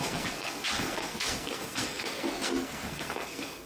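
Someone chewing a mouthful of filled oatcake, with several wet mouth clicks and lip smacks and a short hummed 'mm' past the middle.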